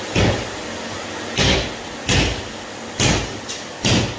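Hammer blows on green plasterboard wall lining being fixed to the framing: six sharp strikes at an uneven pace of about one a second, each ringing briefly.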